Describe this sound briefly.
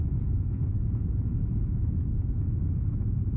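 Cabin noise of a Boeing 777-300ER on its takeoff roll and climb-out: a loud, steady low rumble from the GE90 engines at takeoff thrust and the wheels on the runway, heard from inside the economy cabin.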